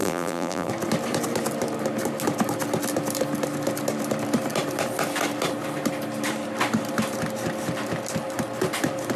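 Cheese being grated by hand on a stainless steel box grater resting on a plastic plate: quick, irregular scraping strokes with sharp clicks as the grater knocks against the plate. A steady low hum runs underneath.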